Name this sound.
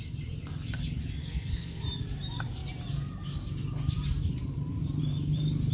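bird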